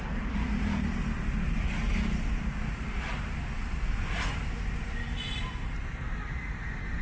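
Engine and road noise heard inside a moving car's cabin: a steady low rumble, with a few short clicks and a brief high-pitched tone about five and a half seconds in.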